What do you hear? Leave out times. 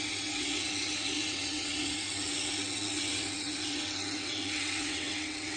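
Tormek sharpening machine running with a steady motor hum while a knife blade is drawn across the spinning CW-220 composite honing wheel to remove the burr, a continuous hissing rub.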